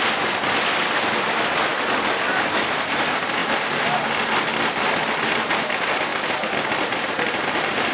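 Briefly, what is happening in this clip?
A long string of firecrackers crackling continuously in a dense, even rattle, with a crowd shouting underneath.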